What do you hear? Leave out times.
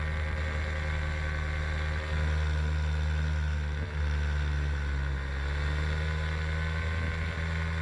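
Paramotor engine running steadily in flight.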